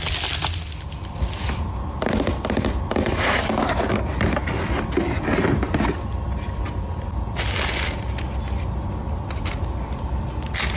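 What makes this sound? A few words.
tissue paper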